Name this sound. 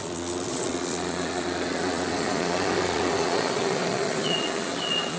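motor hum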